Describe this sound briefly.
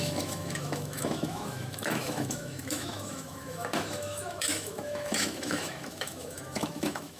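Steel ladle stirring a thick curry in a pressure cooker pot, scraping and knocking against the pot's side in a dozen or so irregular clinks.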